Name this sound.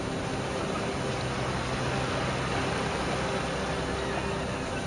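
ocean waves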